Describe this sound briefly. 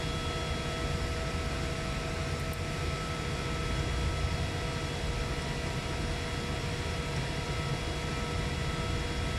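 Steady drone of running machinery.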